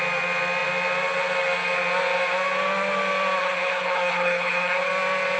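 FPV quadcopter's electric motors and propellers whirring steadily: several close tones whose pitch drifts slightly up and down with the throttle.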